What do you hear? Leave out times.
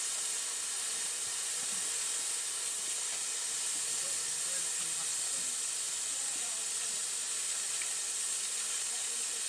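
Narrow-gauge steam locomotive letting off steam: a loud, steady hiss that does not change.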